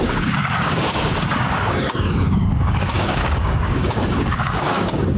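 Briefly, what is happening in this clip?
Loud, distorted, boom-like noise.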